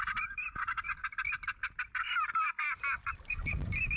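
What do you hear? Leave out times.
A large flock of ducks calling, many overlapping calls at once, with a faint high note repeating at an even pace. In the last part a run of sharp knocks with rumble cuts across the calls.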